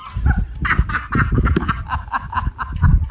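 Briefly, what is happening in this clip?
A sharp knock.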